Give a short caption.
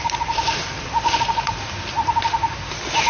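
Bird calling.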